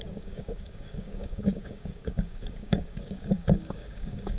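Muffled underwater sound picked up by a submerged camera: a low rumble of moving water with scattered knocks and clicks, the loudest about three and a half seconds in.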